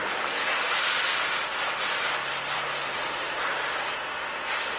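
A bare hand rubbing over sanded body filler and primer on a truck body panel, feeling for low spots and hard edges; a soft, dry, irregular rubbing hiss.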